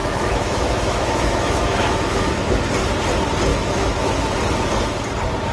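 An engine running steadily, with a low, even drone and no change in speed.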